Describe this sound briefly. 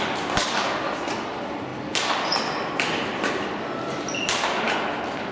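Badminton rackets hitting shuttlecocks during doubles rallies: sharp hits at irregular intervals, some overlapping from neighbouring courts, echoing in a large sports hall.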